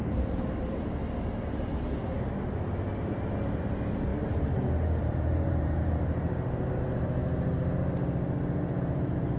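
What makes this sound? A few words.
bus engine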